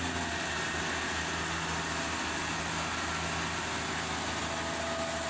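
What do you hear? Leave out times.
A Northern Rail diesel multiple unit's engine throbs and revs up as the train pulls away along the platform.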